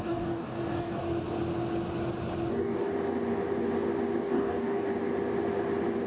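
Steady mechanical drone of a cargo ship's engines and machinery, with a constant low hum. The hum steps slightly higher about two and a half seconds in, and the sound changes again near the end.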